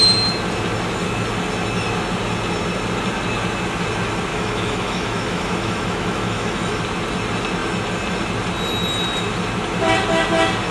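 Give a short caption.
Streamlined stainless-steel passenger train cars rolling slowly in a back-up move, over a steady low drone.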